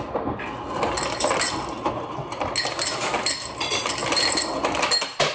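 Refrigerator door ice dispenser dropping ice cubes into a drinking glass, a loud run of clattering and clinking. It starts about a third of half a second in and stops just before the end.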